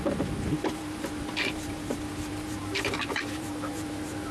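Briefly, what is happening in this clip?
A few light, irregular clicks and taps of hands handling small wires and parts at a machine casing.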